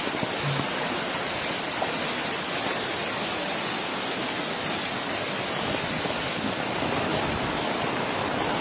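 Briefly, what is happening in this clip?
Heavy monsoon rain and floodwater rushing down a street, a steady loud wash of water.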